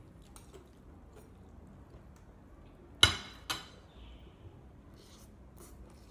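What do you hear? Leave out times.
Close eating sounds of a spicy glass noodle salad with boneless chicken feet: chewing with scattered small clicks of a fork against the plate.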